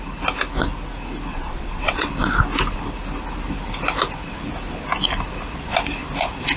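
Computer mouse buttons clicking, about a dozen faint, irregular clicks, some in quick pairs, as objects are picked on screen.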